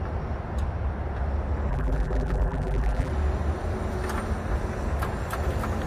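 A steady low rumble with scattered light clicks and knocks, more of them in the second half, from hands and tools working the bolts and clips on a Honda Civic's radiator support.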